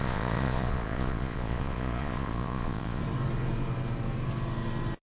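Diesel engine of a concrete mixer truck running, heard from inside the cab as a steady low hum with road and mechanical noise. It cuts off abruptly near the end.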